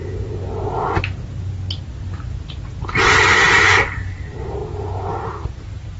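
A person vaping a freshly dripped e-cigarette: a one-second hiss of air drawn through the atomiser about three seconds in, with softer exhaled breaths before and after it. A few faint clicks come in the first two seconds.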